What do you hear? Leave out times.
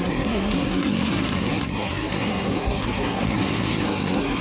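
Gas chainsaw cutting through a large oak trunk at full throttle. Its pitch dips and recovers several times as the chain bogs in the cut.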